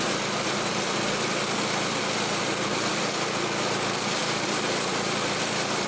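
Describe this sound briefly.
Portable band sawmill's engine running steadily while the band blade cuts through a log, its sound shifting in character a few times.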